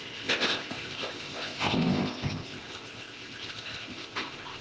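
Metal spatula scraping and clinking against a flat steel dosa griddle while a dosa is worked on it, with a sharp clink about half a second in and another near the end, over a steady background noise.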